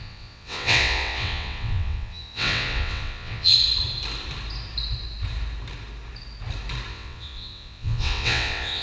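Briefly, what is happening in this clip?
Squash rally.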